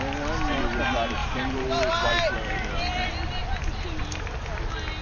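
Indistinct calls and shouts from players and spectators on a soccer field, in short scattered bursts over a steady low rumble.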